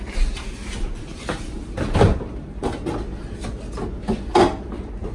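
Scattered knocks and clicks of kitchen items being put away and a side-by-side refrigerator door being opened, with two sharper knocks near the end.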